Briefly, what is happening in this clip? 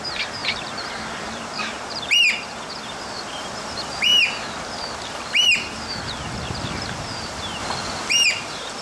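Eurasian oystercatchers calling.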